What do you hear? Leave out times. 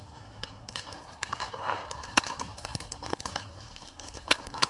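Paintball markers firing: sharp pops scattered one at a time.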